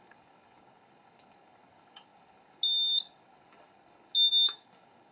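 Eaton Powerware PW5115 500i UPS being switched on: a couple of small clicks, then two short high-pitched beeps from its buzzer about a second and a half apart, with a sharp click at the second beep. A faint high whine sets in just before the second beep as the unit starts running.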